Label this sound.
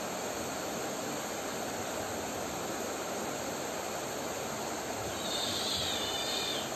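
background noise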